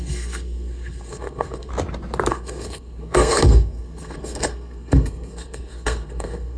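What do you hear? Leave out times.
Plastic wrap crinkling and tearing in stretches as a new keyboard and mouse are unwrapped.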